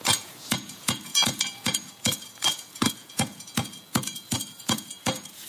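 Hand tamper with a flat steel plate pounding the soil at the bottom of a footing hole, about fourteen sharp, evenly spaced blows at roughly two and a half a second. The strokes are compacting the hole's base firm and flat so the pier block set on it will not settle.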